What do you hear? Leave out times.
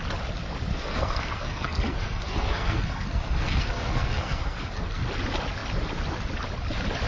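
Wind rumbling on the microphone over the wash of small waves on a rocky lakeshore.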